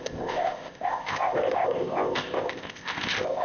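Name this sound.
plastic packaging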